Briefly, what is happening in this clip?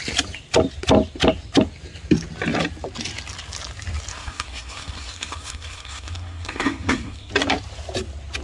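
Stone pestle knocking and pounding in a small stone mortar.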